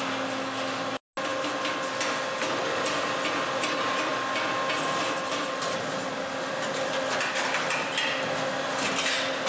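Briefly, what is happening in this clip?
Catalytic converter guillotine machine running with a steady multi-tone hum, over frequent irregular metal clanks and knocks as converters are fed in and sheared.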